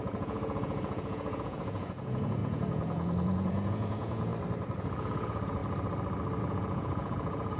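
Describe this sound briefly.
Royal Enfield motorcycle engine running steadily while being ridden.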